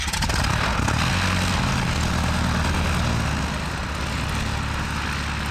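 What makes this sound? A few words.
aircraft engine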